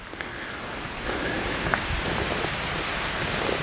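Steady rushing of a stream swollen by two days of hard rain, fading in over the first second, with a couple of faint ticks.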